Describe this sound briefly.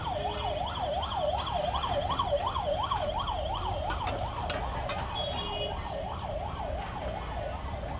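A warbling siren.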